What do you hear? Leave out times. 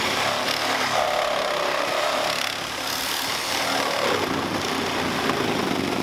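Reciprocating saw running continuously as it cuts through a car's steel roof pillar.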